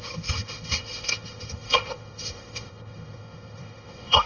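Kitchen knife cutting through an onion on a plastic cutting board. A quick run of small crisp cuts fills the first three seconds, with two louder knocks of the blade against the board, about two seconds in and near the end.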